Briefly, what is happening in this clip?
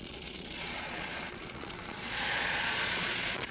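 Eggs sizzling in a hot frying pan.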